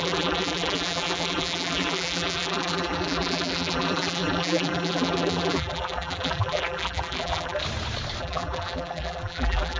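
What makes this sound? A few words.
waterfall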